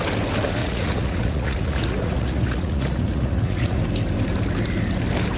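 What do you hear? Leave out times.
Passenger fast ferry passing close by, its engines giving a low steady rumble over the rushing wash of water along the hull.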